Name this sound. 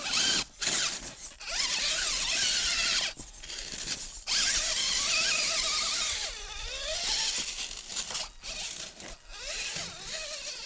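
RC car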